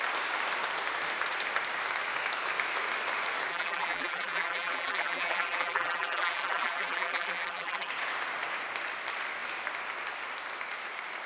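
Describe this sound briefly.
Audience applauding.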